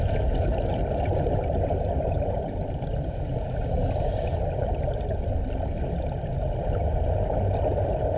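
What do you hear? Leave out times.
Muffled underwater rushing and bubbling from divers' air bubbles.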